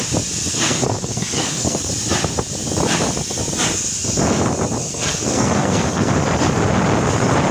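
Steam locomotive 3801 pulling out: exhaust chuffs about two a second, quickening, then from about halfway a steady rush of noise as the engine passes close.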